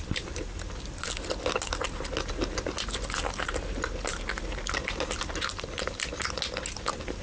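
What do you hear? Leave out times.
Close-miked chewing and wet mouth sounds of someone eating soft, syrupy Indian sweets: an irregular, unbroken run of smacks and clicks.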